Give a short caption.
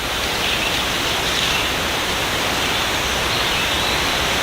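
Steady forest ambience: an even hiss of wind moving through the trees and leaves.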